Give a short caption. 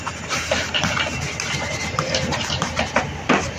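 Handling of a paper drawing-book page: fingers brushing and rubbing over the sheet.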